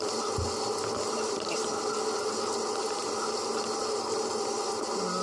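Kitchen sink faucet running steadily, with a few faint knocks, one low thump about half a second in.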